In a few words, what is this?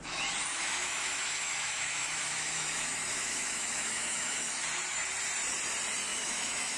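angle grinder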